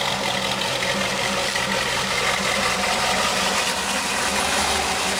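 1986 Chevrolet Camaro IROC-Z's V8 running steadily at low revs as the car rolls slowly into a driveway.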